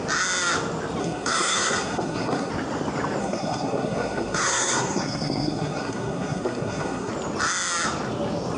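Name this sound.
bird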